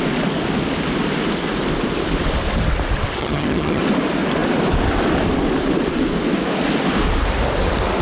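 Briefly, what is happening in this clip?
Sea water surging and foaming over and between reef rocks in a strong running tide.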